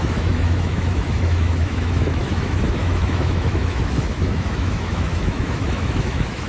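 A car driving through deep floodwater: a steady rush and splash of water against the car, over a constant low hum of the moving vehicle.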